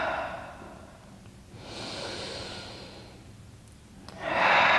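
A woman's slow, deep breaths: one fading out at the start, a softer one about two seconds in, and a longer, louder one beginning a little after four seconds in.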